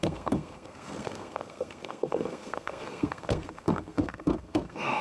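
Irregular clicks and knocks of a wire-mesh trap and bait being handled on a wooden muskrat trapping float, with a short rustle near the end.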